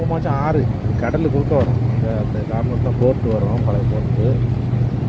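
A person talking continuously over a steady low hum.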